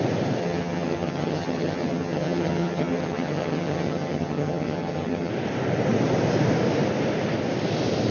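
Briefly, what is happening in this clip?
Ocean waves washing in.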